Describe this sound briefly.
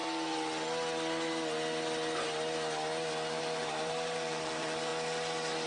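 Garden tractor's small engine running steadily.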